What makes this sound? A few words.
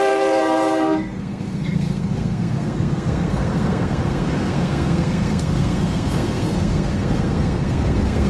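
freight train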